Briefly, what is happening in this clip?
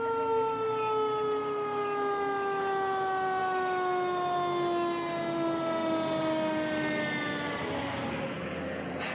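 Fire truck sirens.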